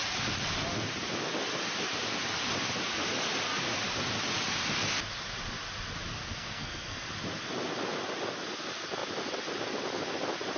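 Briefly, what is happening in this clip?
Heavy downpour rain pouring onto pavement and street, a steady dense hiss with a low rumble underneath.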